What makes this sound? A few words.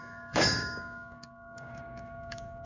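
revolver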